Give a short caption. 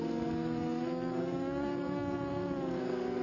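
Electric motors and propellers of an FPV model aircraft, heard loud and close from its onboard camera: a steady buzzing whine that dips briefly in pitch a few times.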